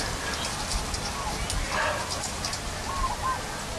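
A bird calling faintly in the background, two short calls about three seconds in, over quiet outdoor background noise, with faint small ticks from the light fixture's parts being handled.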